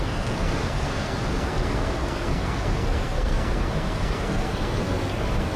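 Boat traffic on the water: a steady low engine rumble mixed with the wash of water, and wind on the microphone.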